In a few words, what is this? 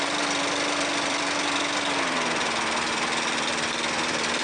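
lawn mower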